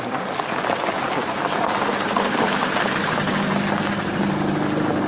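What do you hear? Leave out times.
Dry grass and leaf litter crackling and rustling as people crouch and work on the ground.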